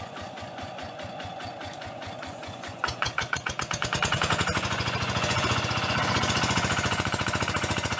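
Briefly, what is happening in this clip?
Two-wheel tractor's engine idling with a fast, steady knock.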